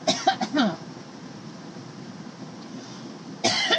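A person coughing: a short cluster of coughs about a quarter of a second in, over a steady background hum. A voice starts up near the end.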